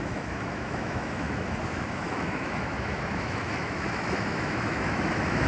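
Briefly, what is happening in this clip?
Sea surf breaking and washing among boulders on a rocky shore.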